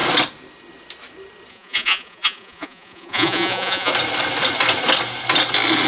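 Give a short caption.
Electric household sewing machine stitching through thick layers of heavy camouflage fabric: a steady motor hum with rapid needle clatter.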